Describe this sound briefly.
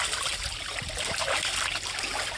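Water trickling and splashing around a person wading in shallow water.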